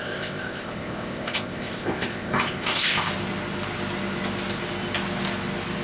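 Metal pizza pans clanking as they are gripped and lifted with a pan gripper at a conveyor pizza oven, several clatters with the loudest around two and a half seconds in, over a steady machine hum.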